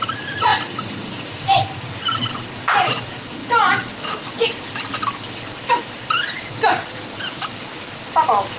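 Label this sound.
experimental music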